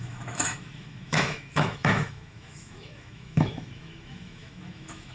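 Five sharp clacks of punched calendar pages and a metal double-loop binding wire being handled on a wire binding machine as the pages are hung on the wire. Three come close together about one and a half seconds in, the loudest of them, and the last about three and a half seconds in.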